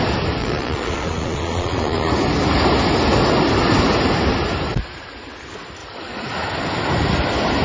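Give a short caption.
Sea waves washing onto a shore.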